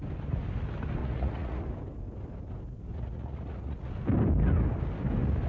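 Low rumble on an old film soundtrack, then a sudden heavy explosion about four seconds in that fades out slowly.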